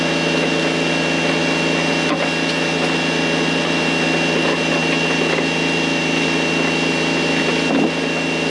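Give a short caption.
A compact tractor's engine runs at one steady speed.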